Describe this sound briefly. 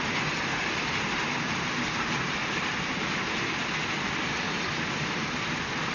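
Heavy typhoon rain pouring steadily onto a flooded street, a constant unbroken hiss.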